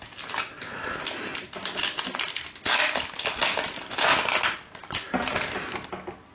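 A 2021 Topps Opening Day card pack's wrapper crinkling and its cards rustling and clicking against each other as the pack is opened in the hands. The rustles and clicks come in a quick irregular run, loudest about two and a half and four seconds in, and die away near the end.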